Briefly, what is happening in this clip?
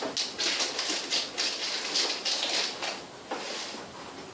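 Rustling and light clicking of an eye makeup container being handled and opened.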